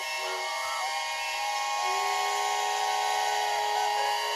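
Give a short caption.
Steam whistles on a line-up of traction engines and steam rollers all blowing at once: a chorus of many overlapping steady notes at different pitches, with single whistles dropping out and coming back in.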